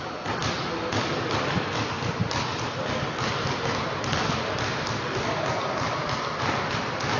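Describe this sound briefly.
Basketball being dribbled hard and fast on a hardwood gym floor.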